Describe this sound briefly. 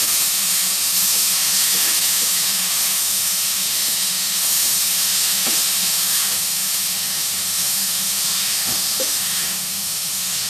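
Chopped tomatoes, shallots and green chillies sizzling in hot oil in a nonstick pan, with occasional light scrapes of a silicone spatula as they are stirred. The sizzle slowly eases a little as the tomatoes go in and cool the oil, over a steady low hum.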